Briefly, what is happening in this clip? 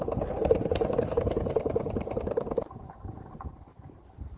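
Longboard wheels rolling over brick pavers.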